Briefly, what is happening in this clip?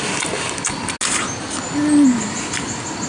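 Crisp bites into a raw apple and chewing, coming in a few crunchy spells.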